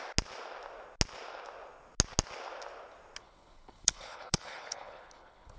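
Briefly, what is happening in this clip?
Handgun shots from the firing line: about fifteen sharp cracks at irregular intervals, some in quick pairs, each trailing off in a long echo.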